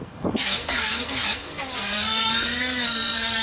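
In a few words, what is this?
power tool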